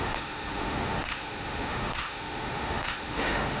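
Coil of a homemade capacitor-discharge magnetic pulser clicking once with each pulse, as an SCR fires a bank of photo-flash capacitors through it: five sharp ticks a little under a second apart. The pulses are running strong, with a small bulb in series as the current limiter.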